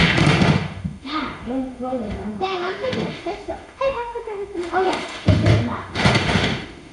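Children's voices talking and calling out. Just after the start there is a loud clattering thump as a plastic Nerf blaster hits the floor.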